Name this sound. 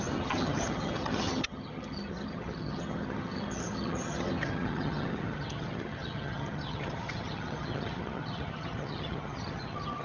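birds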